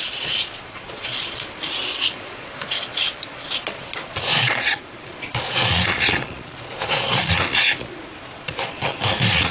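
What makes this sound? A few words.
knife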